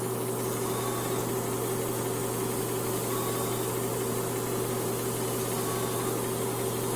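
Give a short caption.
Airbrush compressor running steadily with a constant hum, set to about 24 psi, under the hiss of an airbrush spraying primer.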